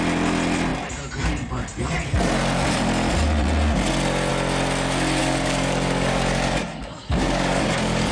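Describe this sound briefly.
Car-mounted air train horn sounding loud, chord-like blasts.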